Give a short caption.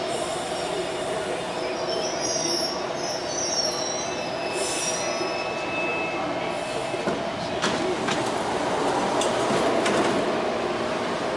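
A Taipei Metro train standing in an underground station, its equipment giving a steady hum and whine.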